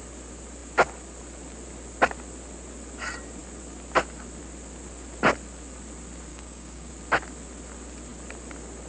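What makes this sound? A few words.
digging bar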